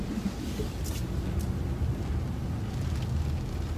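Car moving slowly while pulling into a parking space, heard inside the cabin as a steady low rumble, with a few light clicks.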